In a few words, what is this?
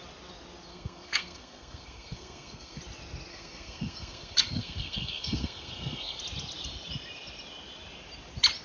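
woodpecker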